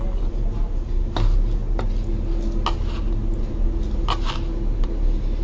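A handful of light clicks and taps from a small plastic spoon scooping red sugar and tipping it onto steamed pumpkin pieces, over a steady low hum.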